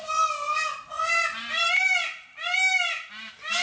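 A goose honking repeatedly: about five loud, drawn-out calls, each rising and falling in pitch.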